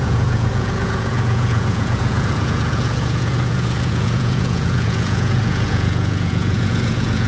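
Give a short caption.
BNSF diesel locomotives running as they pull a double-stack container freight train past, a steady low engine drone.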